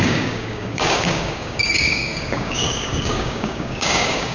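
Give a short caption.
Badminton rally.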